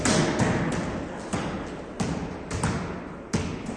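Volleyballs being struck by players' hands and forearms in passing and setting: about six sharp slaps at uneven intervals, echoing in a large gym hall.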